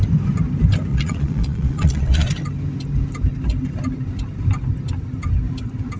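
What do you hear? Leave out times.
Car cabin noise while driving: a steady low rumble from the engine and tyres, broken by a few brief knocks.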